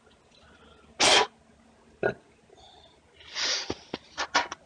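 Handling noises while parts are moved around a car's front wheel hub: one loud short burst about a second in, a smaller one a second later, then a brief rustle and a few light clicks near the end.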